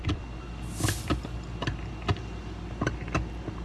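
A tiny crystal microphone inside an ear canal, picking up a steady low rumble with irregular sharp clicks and scratchy rustles of handling against skin; a louder scratchy rustle comes about a second in and another near the end.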